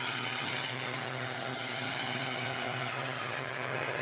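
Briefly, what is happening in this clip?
STIHL backpack mist blower's two-stroke engine and fan running steadily as it blows spray.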